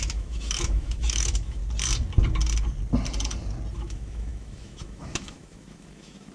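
Ratcheting spanner clicking on a rear brake caliper bolt, in short bursts every half second to second as it is swung back and forth, stopping about five seconds in.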